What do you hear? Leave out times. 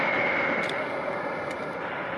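BART train running over an elevated concrete viaduct, a steady rush of wheels on rail that fades away as the train moves off.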